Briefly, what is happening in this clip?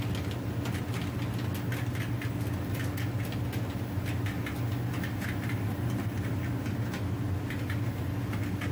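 HO scale model train rolling along sectional track.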